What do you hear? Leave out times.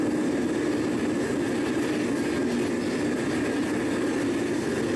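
Gas burner of a metal casting furnace running at full flame while the furnace preheats, a loud steady rush with a faint steady whistle above it.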